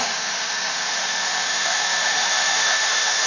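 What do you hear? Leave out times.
Cordless electric ratchet spinning an 8 mm socket to back out the fasteners of a plastic air box cover, in two steady motor runs.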